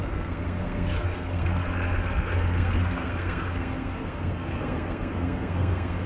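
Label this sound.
ambient noise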